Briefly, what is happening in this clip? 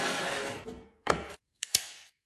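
Packaging being handled.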